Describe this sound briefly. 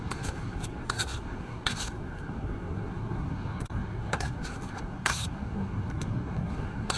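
Metal chopsticks clicking and scraping against an aluminium mess tin as rice is picked up and eaten, in irregular sharp clicks and short scrapes over a steady low background noise.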